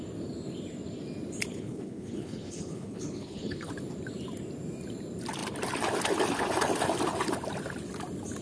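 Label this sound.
water splashing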